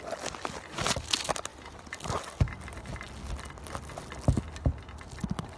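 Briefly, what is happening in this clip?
Handling noise on a phone's microphone: a jacket sleeve and glove rustling and rubbing against it, with a string of irregular knocks and scrapes as the phone is moved and propped up on the pavement.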